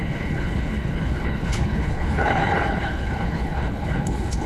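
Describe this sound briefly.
Running noise of a Shōnan–Shinjuku Line commuter train heard from inside its Green car: a steady rumble of wheels on rail.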